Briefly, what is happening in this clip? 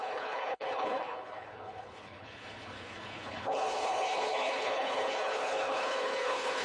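Freight cars rolling past with steady wheel-on-rail noise.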